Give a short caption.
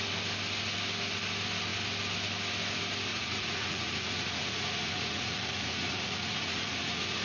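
Steady hum of an electric motor running.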